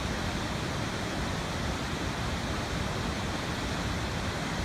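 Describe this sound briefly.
A large, powerful waterfall: a steady, dense rush of falling water with no breaks.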